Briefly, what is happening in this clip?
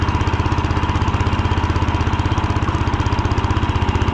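Motor Sich walk-behind tractor's petrol engine running steadily as the machine travels in fourth gear under light load.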